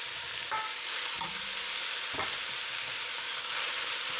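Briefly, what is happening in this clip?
Diced carrots, celery and onion sizzling in olive oil in a stainless steel stock pot as raw chicken thighs are laid in with metal tongs.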